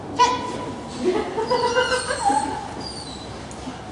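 A dog barking: one sharp, high-pitched yip about half a second in, then a string of pitched yelping cries rising and falling that die away by about three seconds in.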